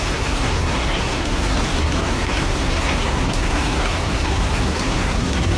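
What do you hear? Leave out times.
Steady rain falling.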